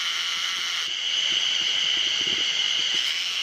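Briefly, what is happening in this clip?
Spring cicadas singing in a steady, high buzz.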